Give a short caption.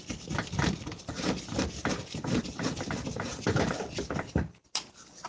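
Screwdriver tightening the fasteners of a car's underbody plate: irregular clicking and scraping as the screws are turned, broken by a few short pauses.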